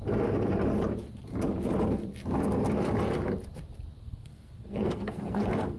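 Cub Cadet 46-inch steel mower deck dragged out across an asphalt driveway in several pulls, a grinding scrape with each pull.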